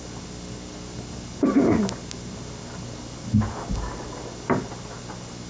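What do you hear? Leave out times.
A person coughing: three short coughs.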